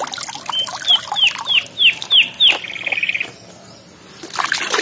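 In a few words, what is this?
water splash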